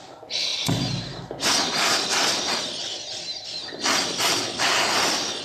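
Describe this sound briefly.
Hand-held gas torch: gas hissing in short spurts with a few sharp clicks.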